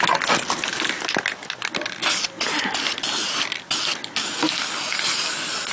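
Aerosol spray paint can hissing in a few short bursts, then one long steady spray, coating an airsoft rifle. A few clicks and rustles come before the spraying.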